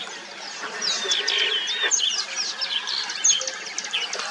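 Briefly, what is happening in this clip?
Birds chirp throughout, with short falling high calls.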